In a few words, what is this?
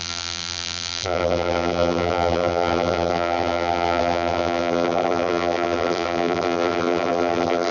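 spray can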